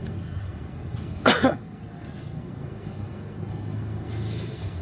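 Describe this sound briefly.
Intercity bus's diesel engine running low and steady as the bus pulls slowly across the yard.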